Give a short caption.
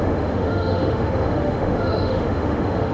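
KiHa 75 series diesel railcar idling at a standstill: a steady, even engine hum with no change in speed.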